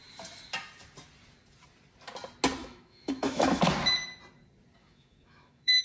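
Tongs and the air fryer's basket drawer knocking and clattering, then the drawer slides into the air fryer and shuts with a loud thump about three and a half seconds in. Near the end the air fryer's control panel gives a short beep as a button is pressed.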